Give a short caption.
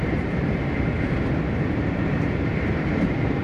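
Steady cabin noise of a Spanish AVE high-speed train running at about 185 mph (300 km/h): an even, constant rushing noise with faint steady hums.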